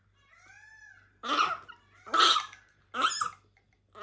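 Three short coughs, about three-quarters of a second apart, after a faint high squeak that rises and falls.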